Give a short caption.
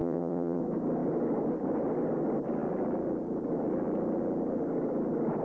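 Bulldozer engine running steadily as the machine pushes over a small house, a dense low rumble with no distinct crashes.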